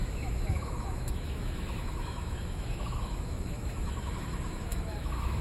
金龍湖, Xizhi Dist., 新北市 - Bird calls
Bird calls, Morning at the lakes
Binaural recordings, Sony PCM D50
New Taipei City, Xizhi District, 金龍湖環湖步道, 16 July 2011, ~06:00